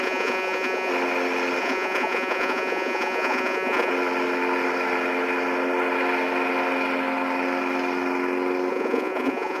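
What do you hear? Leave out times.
Engine and propeller of a home-built propeller-driven aircart on ice runners, a steady droning whine at cruising speed.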